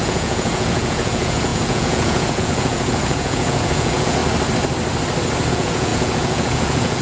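Steady low drone of a passing tanker ship's diesel engine, with the rush of water from its bow wave.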